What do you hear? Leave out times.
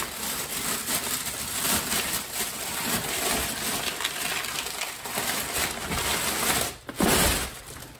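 Plastic packaging bags crinkling and rustling steadily as parts are pulled out of a cardboard shipping box.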